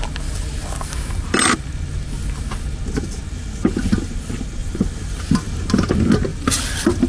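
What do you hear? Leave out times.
Scattered clicks and knocks of handling: a garden hose with a brass fitting being uncoiled and fitted onto a tankless water heater's water inlet.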